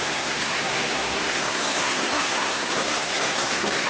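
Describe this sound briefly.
Hot-spring water pouring from a bamboo spout into a bath, splashing steadily without a break.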